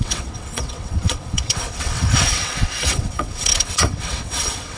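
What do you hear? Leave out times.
Ratchet and spanner clicking and clinking on the bolts of a rear brake caliper as it is unbolted, with scattered metal knocks from handling.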